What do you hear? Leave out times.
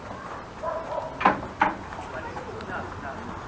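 Distant, indistinct voices.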